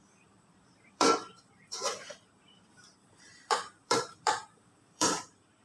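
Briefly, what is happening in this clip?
Metal potato masher knocking and scraping against the inside of a pot while mashing cooked taro, in irregular strokes with short pauses between them.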